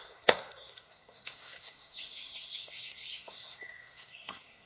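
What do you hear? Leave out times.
Wooden pegs being driven into holes in a log with hammer blows, sharp woody knocks.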